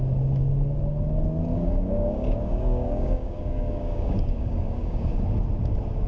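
BMW 335i turbocharged straight-six, fitted with an AC Schnitzer rear exhaust box, accelerating hard under full throttle. Its note climbs steadily in pitch for about three seconds as the revs rise, then drops back to a lower drone. It is heard from inside the cabin with a window open.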